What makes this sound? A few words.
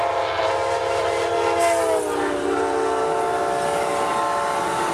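train horn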